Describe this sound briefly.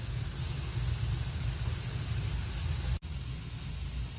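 A low steady rumble.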